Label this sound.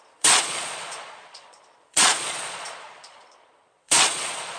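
pistol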